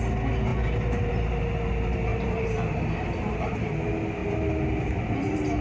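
Kintetsu 5800-series electric train heard from inside the cab as it slows into a station: the motors whine in several tones that slowly fall in pitch, over a low rumble from the wheels on the rails.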